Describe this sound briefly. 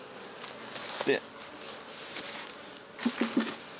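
Honeybees buzzing faintly and steadily around a hive as its wooden lid is lifted off.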